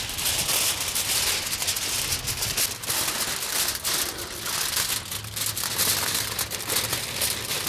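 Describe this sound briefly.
Heavy-duty aluminium foil being pulled off the roll, laid over a frame and crumpled and crimped down by hand, crinkling and crackling irregularly throughout.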